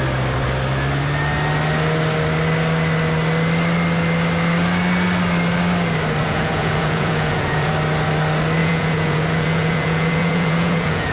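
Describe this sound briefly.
1979 Scorpion Whip snowmobile's Cuyuna 440 two-stroke engine running steadily under way along the trail.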